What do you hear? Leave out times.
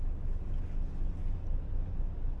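Low, steady rumble of the 768-foot lake freighter John G. Munson under way as she gains speed through the ship canal. It grows gradually louder as the stern draws near, with a faint steady hum above it.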